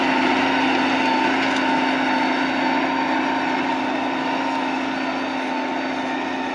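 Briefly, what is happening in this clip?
Tractor engine running steadily under load, driving a forage harvester that chops corn for silage.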